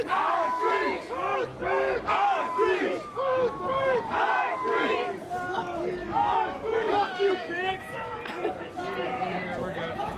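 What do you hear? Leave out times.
A large crowd of people shouting and yelling over one another, loud and unbroken, with many voices overlapping at once.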